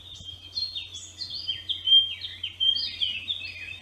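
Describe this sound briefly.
A songbird singing a long run of quick, varied high notes.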